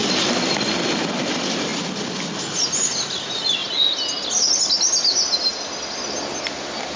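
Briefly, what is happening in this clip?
Container freight train passing close by.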